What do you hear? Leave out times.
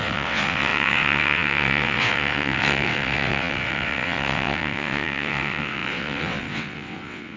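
A truck driving past with a rattling body.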